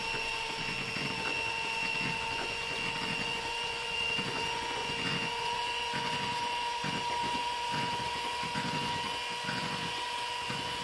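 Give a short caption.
Electric hand mixer with twin wire beaters running steadily in a plastic bowl of cream, its motor whining while the beaters churn and slap the cream into butter.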